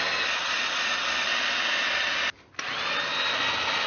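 Cordless drill spinning a wire wheel brush against the face of a classic Mini's cast-iron cylinder head, scouring the surface clean. It runs steadily, stops briefly about two and a half seconds in, then starts again.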